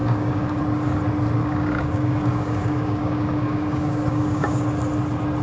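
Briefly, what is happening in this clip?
Chicken curry simmering in a frying pan on the stove, with small scattered pops over a steady low hum.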